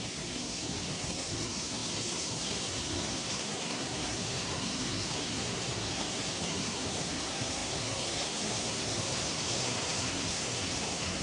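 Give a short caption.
Fast-flowing, muddy river water rushing over rock rapids and small waterfalls.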